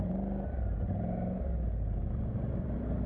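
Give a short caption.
ATV engine heard from on board the quad, running under load with its revs rising and falling again and again as the throttle is worked.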